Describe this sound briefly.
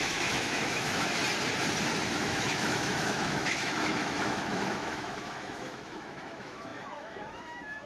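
A four-storey building collapsing.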